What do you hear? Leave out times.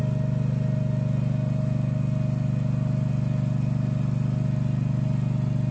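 Engine of a stand-on turf machine with a spiked roller attachment running steadily at a constant speed. It is loud and even, with a thin steady whine above the low hum.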